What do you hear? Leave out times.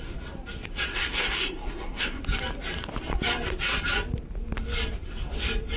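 Small brush scrubbing caked dust off a ceiling fan's metal blade in quick, irregular, scratchy strokes, with a few light knocks.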